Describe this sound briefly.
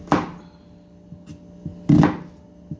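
Knife cutting an onion on a cutting board.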